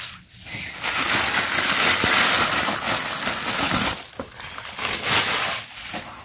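Paper packing crinkling and rustling as it is handled and pulled out of a gift box: honeycomb kraft-paper wrap and white tissue paper. The rustling is loudest for about three seconds from half a second in, with another short rustle about four and a half seconds in.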